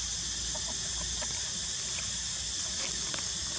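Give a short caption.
Steady high-pitched insect chorus, with a few short sharp clicks and crackles scattered through it.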